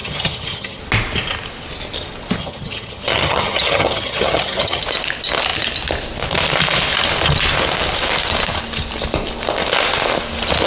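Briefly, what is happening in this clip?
Blocks of gym chalk crushed in bare hands, crunching and crumbling into powder with a gritty crackle.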